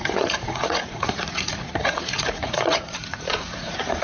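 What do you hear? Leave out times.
Spoon stirring a thick flour-and-spice marinade paste in a plastic container.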